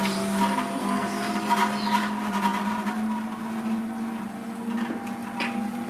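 Electric vertical juicer's motor running steadily with a constant hum while carrot sticks are fed in, with scattered sharp cracks as the carrots are crushed.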